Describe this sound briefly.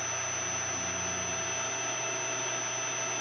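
Metal lathe running steadily with its chuck spinning: a constant high-pitched whine over a lower hum, with no cutting chatter or bursts.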